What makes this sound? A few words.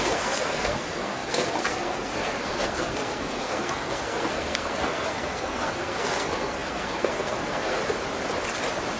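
wind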